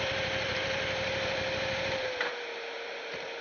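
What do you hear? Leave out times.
Buell 1125R's V-twin engine idling faintly at a standstill under a steady hum.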